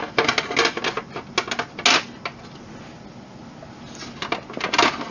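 Irregular clicks and knocks as a hard drive loose inside a sheet-metal NVR case is shifted to line its screw holes up with the case bottom. The loudest knock comes about one and a half seconds in, then a short lull before a few more knocks near the end.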